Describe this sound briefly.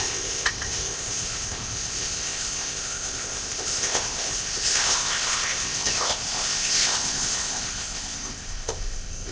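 Spiced masala sizzling in a pan as raw khoyra fish pieces are laid on top of it, with a few light clicks of a utensil against the pan.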